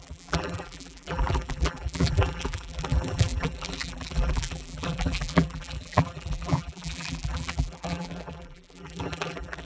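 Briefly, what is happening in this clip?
Irregular cracks, snaps and clattering knocks, many in quick succession.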